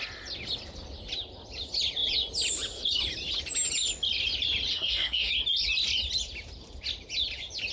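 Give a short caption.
A mix of small garden birds (tits, house sparrows and finches) chattering and chirping together, many short high calls overlapping without a break, in louder flurries now and then.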